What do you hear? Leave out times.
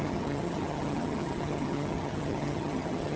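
Steady low rumble of a car's engine and tyres, heard from inside the moving car, growing a little quieter as the car slows to a stop.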